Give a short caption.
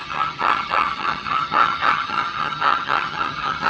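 Sound-fitted OO gauge model steam locomotive chuffing in a steady, even beat with a steam hiss, played from its DCC sound decoder.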